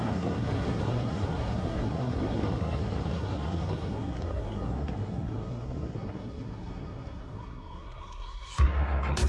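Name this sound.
race car engine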